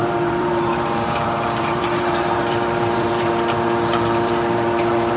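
Hydraulic metal baler idling: its pump and electric motor give a steady hum with several constant tones, and light irregular ticks sound over it.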